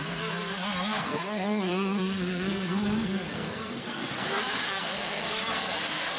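Several 65cc two-stroke motocross bikes racing, their engines revving in quick rises and falls of pitch as the throttles are opened and closed.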